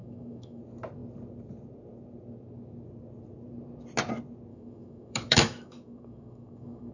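Colour-changing putty being stretched and squeezed in the hand, giving a sharp squelching pop about three and a half seconds in and a louder double pop about a second later.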